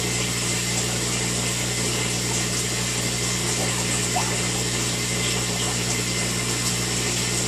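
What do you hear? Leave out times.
Aquarium pump running with water moving in the tank: a steady low hum under a constant soft wash of water.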